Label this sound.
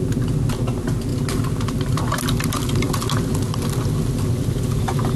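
dog chewing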